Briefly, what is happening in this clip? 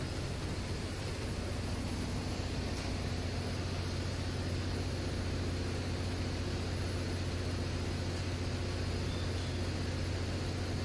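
Steady, loud drone of a ship's engine-room machinery.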